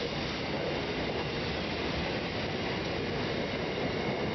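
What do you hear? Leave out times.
Grain train hopper wagons rolling past: a steady, loud rumble of steel wheels on the rails with clickety-clack over the joints and faint wheel squeal on the curve.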